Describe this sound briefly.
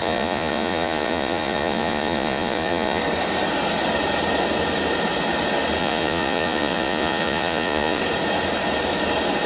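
MAPP gas plumbing torch burning with a steady, continuous flame noise, heating a hardened drill rod in a vise toward red hot for bending.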